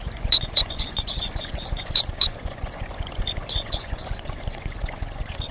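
De Villiers' moss frog (Arthroleptella villiersi) calls: short, high-pitched chirps repeated at irregular intervals, some in quick pairs, over a steady low noise.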